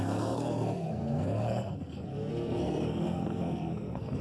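Trophy truck race engines revving hard, their pitch climbing and falling as the trucks accelerate on the dirt course, with a short sharp knock near the end.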